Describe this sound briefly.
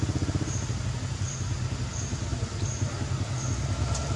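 A motor vehicle engine running steadily as a low rumble.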